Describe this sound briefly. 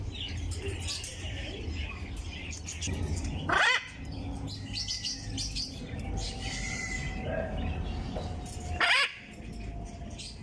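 Many caged birds chirping and twittering.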